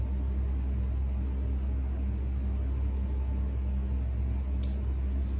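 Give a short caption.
A steady low mechanical hum from the pedicure equipment runs throughout. Three sharp clicks, spread out over the stretch, come as steel nail nippers cut into a thick, overgrown toenail.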